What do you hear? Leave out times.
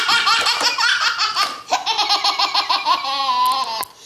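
Baby laughing hysterically in three long fits of rapid, high-pitched belly laughs, with short pauses for breath between them.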